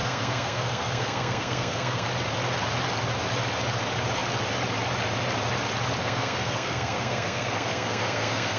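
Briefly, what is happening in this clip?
Steady rush of churning water from a fast tidal current and boat wake, with a low, even drone underneath from a boat's engine.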